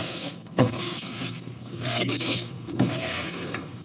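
Hands rubbing a glued paper photo print flat onto cardboard: about four brushing, papery strokes in a row.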